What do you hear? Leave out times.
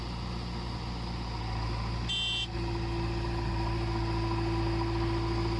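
JCB 3DX backhoe loader's diesel engine running steadily while the backhoe digs.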